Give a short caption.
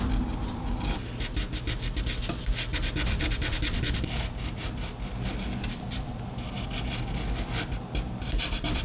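Coloured pencil scratching and rubbing on watercolour paper in many quick, short shading strokes.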